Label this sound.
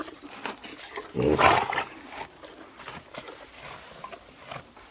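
animal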